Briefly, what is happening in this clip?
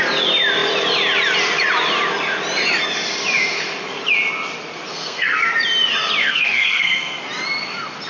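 Birds chirping, many quick high calls overlapping, each sliding down in pitch.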